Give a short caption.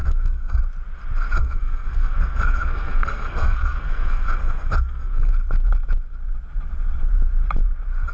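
Wind buffeting a helmet-mounted camera on a mountain bike riding fast down a rocky dirt trail, with many short knocks and rattles from the bike over the bumps.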